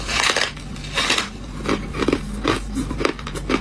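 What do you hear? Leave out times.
Freezer frost being bitten and chewed.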